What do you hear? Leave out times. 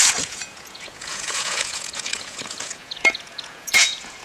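A machete chopping and striking a coconut: about six sharp blade strikes.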